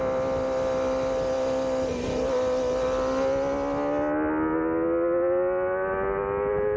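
Kawasaki ZX25R's 250 cc inline-four engine heard on board as a high whine. It holds steady revs for about two and a half seconds, then climbs steadily in pitch under acceleration, and a gear change drops the pitch right at the end.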